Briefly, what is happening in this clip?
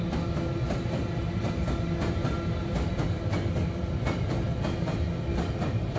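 A long string of empty iron-ore wagons rolling past at speed: a steady heavy rumble with rapid, continuous clatter of wheels over the rails and a faint steady whine over it.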